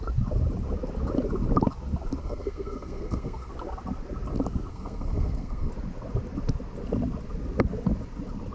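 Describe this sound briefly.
Pool water sloshing and gurgling, heard muffled from below the surface, as a German shepherd paddles through it.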